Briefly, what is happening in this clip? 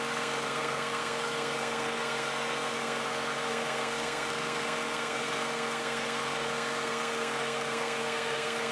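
2010 Toyota Camry's 2GR-FE 3.5-litre V6, at 161,500 miles, idling steadily as it warms up after a cold start.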